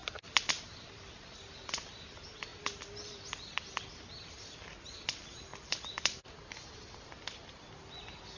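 A spoon clinking and clicking against a stainless steel mug as a drink is stirred, in scattered sharp clicks, the loudest about half a second in and again past the middle. Birds chirp in the background.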